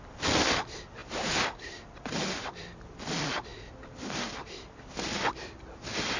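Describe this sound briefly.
Wim Hof method power breathing: a person taking rapid, deep breaths in and out in a quick, even rhythm, part of a round of 50 breaths before a breath hold.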